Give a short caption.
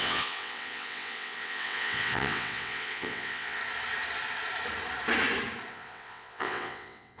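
Small handheld electric circular saw cutting through plywood, opening the centre panel of a cabinet door.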